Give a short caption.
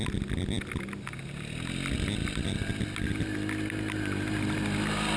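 Two ATV single-cylinder engines, a Can-Am Renegade 500 and an Arctic Cat 450 XC, revving up and down again and again as they ride through a mud bog.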